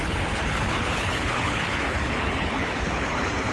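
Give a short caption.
City street traffic noise: a steady hum of passing cars, vans and buses.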